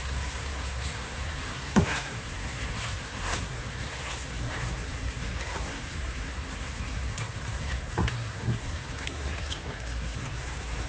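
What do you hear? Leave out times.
Chicken pieces sizzling in adobo sauce in a pan, a steady hiss, with a few sharp knocks of a utensil against the pan.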